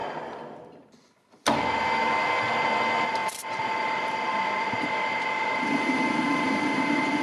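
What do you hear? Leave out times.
EMCO Maximat Super 11 metal lathe running with a steady gear whine while turning the workpiece.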